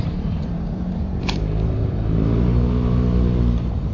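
An engine passing close by, its pitch rising and then falling between about two and four seconds in, over a steady low rumble. Two sharp clicks, one at the very start and one about one and a half seconds in.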